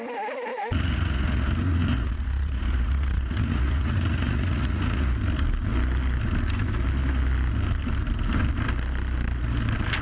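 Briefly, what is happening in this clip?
Suzuki DR800 motorcycle's big single-cylinder engine running under way on a dirt trail, heard from the onboard camera as a loud, steady rumble that swells and eases with the throttle.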